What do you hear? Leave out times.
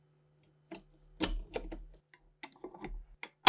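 Steel parts of a STEN Mk2 submachine gun clicking and clinking as they are fitted together by hand: several sharp single clicks and a few short runs of light metallic rattling.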